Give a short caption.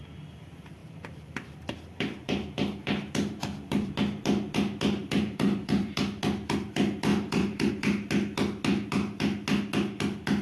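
Jowar roti dough being patted flat by hand on a board.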